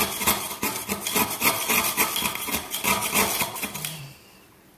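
A charcoal stick grated on a small metal grater, quick rasping strokes several times a second, grinding it to dust. The grating stops about four seconds in, followed by a single sharp knock near the end.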